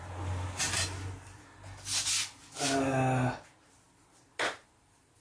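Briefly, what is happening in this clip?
A man's low wordless hums and a soft rustle.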